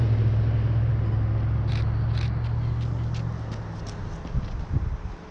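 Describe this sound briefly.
Vehicles passing on a road.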